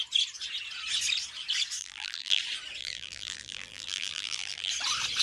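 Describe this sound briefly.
A flock of budgerigars chattering, a steady mass of many overlapping high chirps and warbles.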